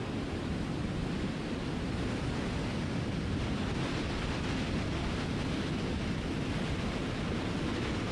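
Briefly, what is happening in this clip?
Surf breaking and washing over a rocky, cobbled shore in a steady roar that swells as each wave comes in, with wind buffeting the microphone.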